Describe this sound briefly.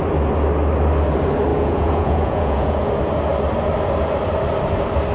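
Inside a C151 metro carriage refitted with permanent magnet synchronous traction motors, running along the track.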